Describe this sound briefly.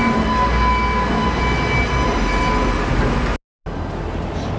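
A red streetcar rolls past close by: a low rumble under a steady high whine.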